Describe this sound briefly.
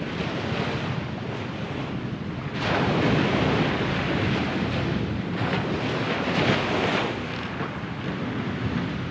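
Small sea waves breaking and washing up a sandy beach, coming in surges that swell and fade.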